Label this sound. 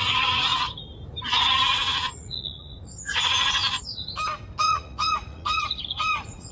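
goose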